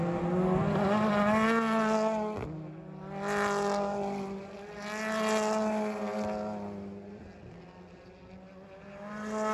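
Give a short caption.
Turbocharged British Touring Car Championship race cars passing one after another through a chicane, with about a dozen engine passes, each swelling and fading with its revs rising and falling.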